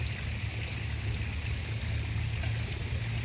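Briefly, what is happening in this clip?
Steady rushing background noise like running water, with a low, even hum underneath.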